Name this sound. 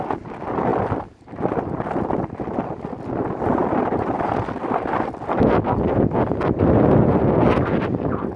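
wind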